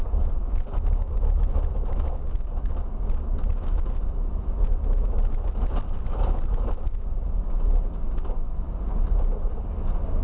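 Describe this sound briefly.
Coach on the road, heard from inside the cab: the engine and tyre noise make a steady low rumble, with scattered small clicks and rattles.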